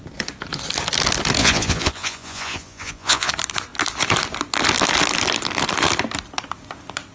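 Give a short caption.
Thin plastic bag crinkling and rustling in irregular bursts as hands rummage in it and pack it into a paper bag.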